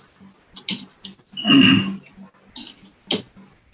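Scattered, irregular clicks of a computer keyboard and mouse, picked up over a video call, with one brief louder sound a little before the middle.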